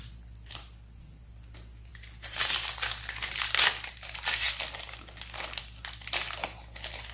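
Foil wrapper of a Magic: The Gathering collector booster pack crinkling as it is worked open by hand, a dense run of crinkling from about two seconds in, dying away near the end.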